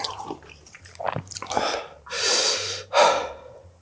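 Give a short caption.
Close-miked eating sounds of braised stingray and rice: wet chewing and smacking mouth noises and breaths through the nose, with short clicks of chopsticks and a spoon on the dishes.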